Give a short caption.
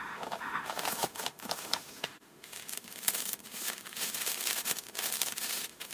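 Packaging torn open and unwrapped by hand.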